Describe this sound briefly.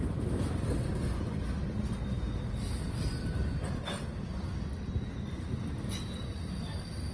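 Union Pacific double-stack intermodal train's container well cars rolling past at close range: a steady heavy rumble of wheels on rail.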